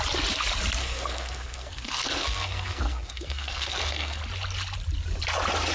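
Shallow muddy water sloshing and splashing as a person wades and gropes with his hands through it, in uneven surges, over a low steady rumble.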